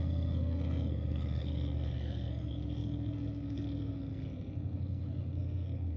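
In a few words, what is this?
motorboat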